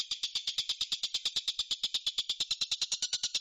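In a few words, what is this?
bird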